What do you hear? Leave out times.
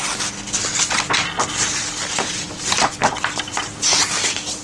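Pages of a thin paperback picture book being turned one after another: repeated short paper rustles and flaps.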